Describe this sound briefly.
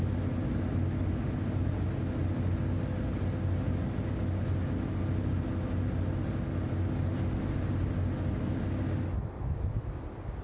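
Construction machinery engine running steadily with a constant low hum and a few steady higher tones.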